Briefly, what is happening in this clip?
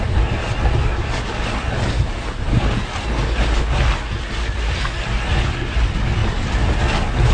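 Wind rumbling on the microphone while a Trek Powerfly 4 electric mountain bike is ridden over rough ground, with frequent short knocks and rattles from the tyres and bike.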